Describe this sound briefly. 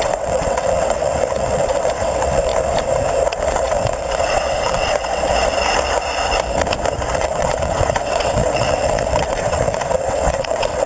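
Mountain bike rolling fast over a dirt singletrack, heard from a camera mounted near the front wheel: a steady drone of knobby tyre and wind noise, with irregular low thumps and rattles as the bike hits bumps.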